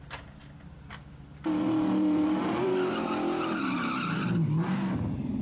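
LS-swapped third-generation Camaro doing a burnout: the V8 revving high with the tires spinning and squealing. It starts suddenly about one and a half seconds in, and the revs drop near the end.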